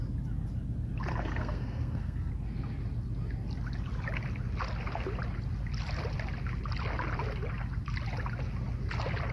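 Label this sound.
water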